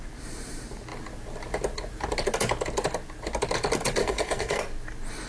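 Typing on a computer keyboard: two runs of quick keystrokes, a short pause between them, as a terminal command is typed.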